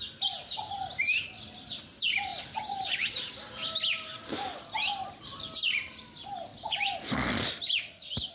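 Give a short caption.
Many small wild birds chirping and twittering at once.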